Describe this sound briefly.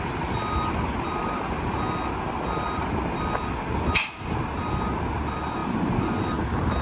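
Backup-style warning alarm on a 2012 Peterbilt 320 Heil side-loader garbage truck beeping steadily while the body is tipped up to dump, over the truck's diesel running.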